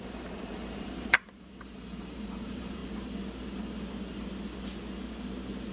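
Steady low mechanical hum, with a single sharp click about a second in; the hum drops out for a moment after the click, then carries on.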